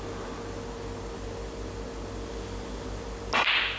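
Snooker cue tip striking the cue ball: one sharp click near the end, over a faint steady room hum.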